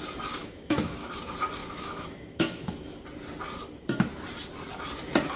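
White plastic spoon stirring a buttery sauce in a stainless steel saucepan, rubbing along the pan with a few light knocks against its side.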